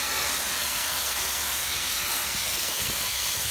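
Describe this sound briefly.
DOFF superheated steam cleaner lance jetting steam onto brickwork: a loud, steady hiss.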